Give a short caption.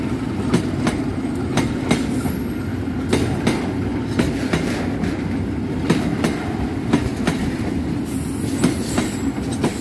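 A CC 201 (GE U18C) diesel-electric locomotive comes closer and passes.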